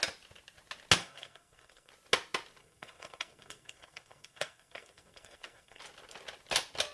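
Plastic parts of a toy foam dart blaster clicking and rattling as its bolt action is worked by hand, the blaster jammed on a dart. A few sharp clicks come irregularly, the loudest a little after a second in and near the end.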